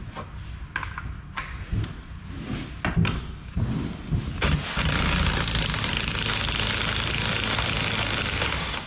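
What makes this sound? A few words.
impact wrench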